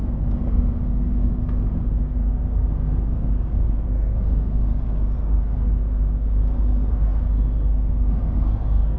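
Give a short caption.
DAF truck's diesel engine and tyre noise, a steady low drone heard inside the cab while cruising.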